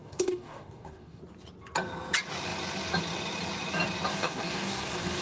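A metal lathe switches on about one and a half seconds in and runs steadily, its motor and headstock gearing giving a constant mechanical hum. A single knock comes shortly before it starts.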